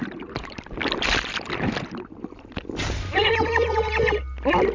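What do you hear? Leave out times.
Water splashing and churning around a body-mounted camera as a swimmer frantically backpedals away from a great white shark.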